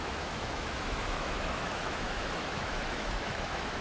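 Mountain creek rushing steadily over rocks, an even hiss of water with an uneven low rumble beneath.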